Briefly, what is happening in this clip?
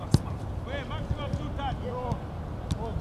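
A few sharp thuds of footballs being kicked on a grass pitch.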